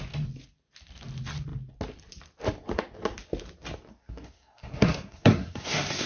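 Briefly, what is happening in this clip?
Hands squishing and kneading a large mass of old slime mixed with floam foam beads: sticky squelches and crunchy crackling in irregular bursts, with brief pauses between handfuls.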